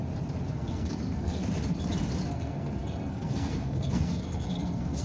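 Interior sound of a NABI 45C-LFW city bus, its compressed-natural-gas engine running, with a steady low rumble of engine and road noise inside the cabin.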